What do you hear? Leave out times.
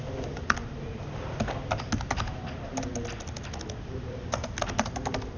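Typing on a laptop keyboard: quick runs of key clicks in uneven bursts with short pauses between them, picked up faintly by a room microphone.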